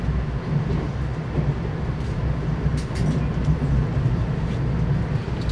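Car driving through a road tunnel, heard from inside the cabin: a steady low road rumble, with a few faint clicks.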